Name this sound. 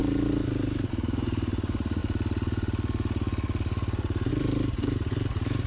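dirt bike engine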